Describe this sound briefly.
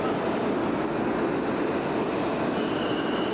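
New York City subway R train pulling out of an underground station and running off down the tunnel: a steady rumble of wheels on rail.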